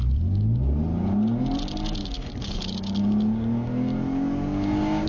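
Infiniti I30's 3.0-litre V6 accelerating hard, heard from inside the cabin. The revs climb for about two seconds, drop at an upshift, climb again more slowly, then drop at a second shift near the end, with a hiss that comes and goes above the engine.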